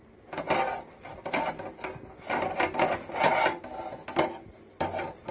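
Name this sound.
kitchen faucet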